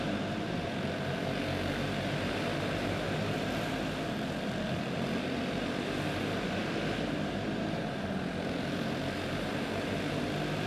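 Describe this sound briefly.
Several clone-class racing karts' small single-cylinder four-stroke engines running hard together in a heat race, a steady overlapping engine drone, heard inside an indoor arena.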